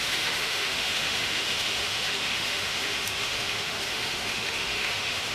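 Boneless chicken thighs in bourbon marinade sizzling steadily in a frying pan, turned down to a lower heat to finish cooking, with a low rumble underneath.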